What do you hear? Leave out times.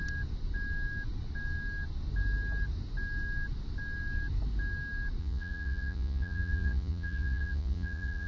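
A car's in-cabin reverse-gear warning beeping, short high beeps on one pitch repeating evenly, over the low rumble of the engine and road noise as the car backs up.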